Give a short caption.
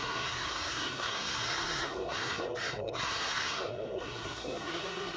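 Huina 1593 remote-control excavator's electric motors whining as it works its boom, arm and bucket and turns on its tracks. The pitch rises and falls as each movement starts and stops, with a few brief breaks.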